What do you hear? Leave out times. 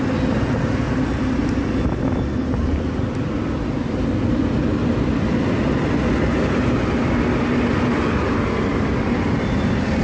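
Riding along on a motor scooter in dense motorbike traffic: steady engine hum and road rumble from the scooter and the motorbikes around it.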